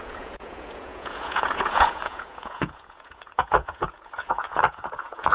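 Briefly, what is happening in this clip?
Muffled knocks, rubbing and scraping carried through a spacesuit-mounted GoPro camera during a spacewalk, over a steady hum.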